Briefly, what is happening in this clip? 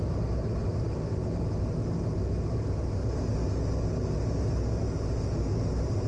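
Steady cockpit noise of an A-10 Thunderbolt II in flight: its twin General Electric TF34 turbofans and the airflow heard inside the cockpit, a constant rush with a high whine over it.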